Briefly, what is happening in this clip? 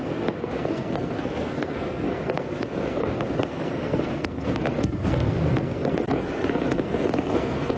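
New Year's fireworks display: a dense, continuous crackle of bursts.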